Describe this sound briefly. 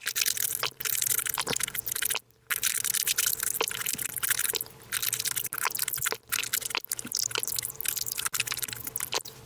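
Close-miked ASMR chewing and biting of fresh fruit, sped up about fivefold into a fast chatter of wet crunches and mouth clicks.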